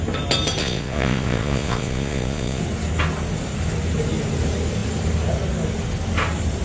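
A handful of scattered light metallic clinks and taps from metal parts and tools being handled during radiator repair work, over a steady low workshop hum.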